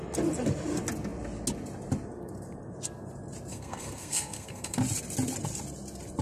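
Lidded plastic drink cups handled in a cardboard carrier: scattered small clicks and knocks as a cup is lifted out, the loudest about five seconds in, over a steady low hum inside a car.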